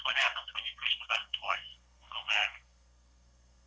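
A voice speaking a few words over a telephone conference line, narrow and tinny, over a steady low hum; the speech stops a little under three seconds in.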